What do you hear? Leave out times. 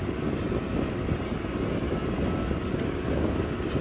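Kubota tractor's diesel engine running under load while plowing, with a constant metallic clatter and rattle.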